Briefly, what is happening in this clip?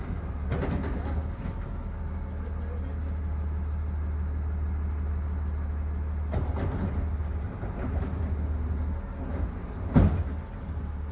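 A steady low motor-vehicle rumble.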